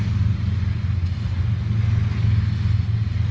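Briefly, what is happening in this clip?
Double-stack intermodal freight train rolling past, a steady low rumble of wheels and cars on the rails.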